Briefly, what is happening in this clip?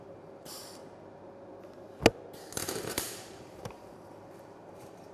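MIG welding torch laying a short tack weld on steel angle.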